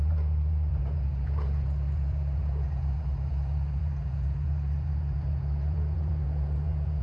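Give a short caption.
Steady low drone of a running vehicle, with a few scattered clicks and light knocks over it.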